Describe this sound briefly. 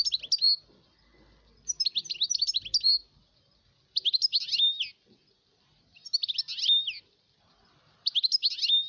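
European goldfinch singing.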